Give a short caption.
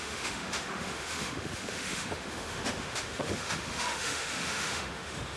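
Intermodal container wagons of a passing freight train rolling by close at hand.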